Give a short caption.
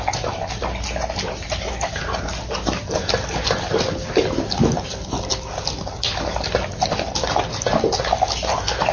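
A Jindo-mix dog eating soft cooked rice-and-vegetable food from a stainless steel bowl: continual wet chewing and lapping with many quick irregular clicks against the metal bowl. A hungry dog eating fast.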